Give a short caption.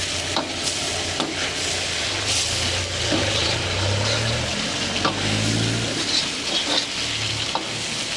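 Chicken masala sizzling and frying in a large iron kadai while a metal ladle stirs and scrapes through it. Frequent sharp clanks come from the ladle striking the pan.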